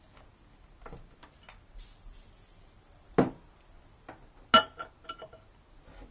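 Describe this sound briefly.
Handling on a ceramic toilet-tank lid: scattered knocks and clicks.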